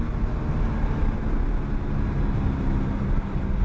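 Heavy wind rush on the microphone over the single-cylinder engine of a big-bore (230 cc) Hero XPulse, running steadily near top speed at about 120 km/h.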